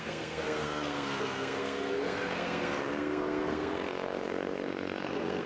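Several vintage racing motorcycle engines running together, revving so that their pitches rise and fall over one another.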